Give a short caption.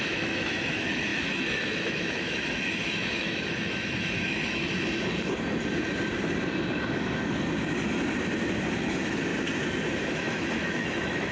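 Freight cars of a long mixed freight train rolling past close by: steady loud noise of steel wheels on rail, with thin, high squealing tones held above it.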